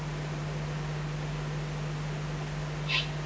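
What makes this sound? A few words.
eagle-owl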